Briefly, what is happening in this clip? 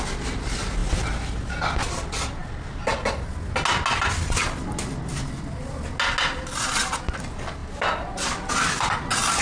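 Steel bricklaying trowel clinking and scraping against clay bricks and mortar as bricks are set and tapped into a mortar bed: irregular sharp clinks and short scrapes.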